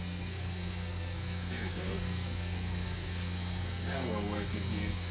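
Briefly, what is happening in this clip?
Steady low hum of running machinery with a thin constant high whine, broken by a few sharp metallic knocks from work on the pump housing.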